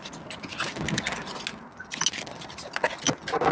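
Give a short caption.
Irregular metallic clicks and clinks of a combination wrench and socket ratchet working the bolts of a bronze prop shaft coupler, loosening them to disconnect the shaft from the transmission.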